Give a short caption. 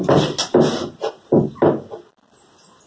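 Irregular short bursts of scratching and rustling close to the microphone, from handling the screen mesh and fabric on the stretching jig.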